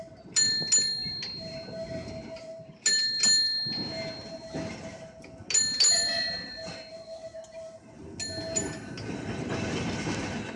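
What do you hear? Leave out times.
1934 English Electric Blackpool boat tram running on its rails, heard from aboard.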